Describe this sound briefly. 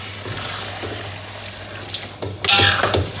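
Wooden spatula stirring and scraping spaghetti in thick red sauce around a wok, with the sauce sizzling. Irregular scrapes and knocks against the wok run throughout.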